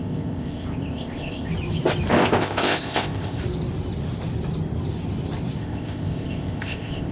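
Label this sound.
hawk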